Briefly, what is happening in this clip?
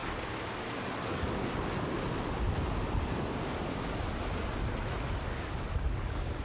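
Surf breaking and washing up a sandy beach, with wind on the microphone.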